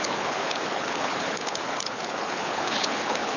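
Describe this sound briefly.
Clear plastic liner being slit with a knife and peeled off a new fly rod's cork grip.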